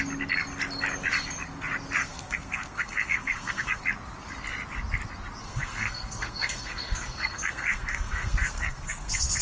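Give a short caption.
Mallard ducks quacking, many short calls in quick runs.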